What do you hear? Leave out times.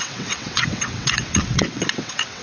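A metal spoon stirring dipping sauce in a small ceramic bowl, clinking against the sides again and again at an irregular pace.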